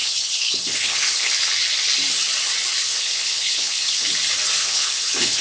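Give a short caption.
Potato pieces shallow-frying in hot mustard oil in an aluminium kadai: a loud, steady sizzle.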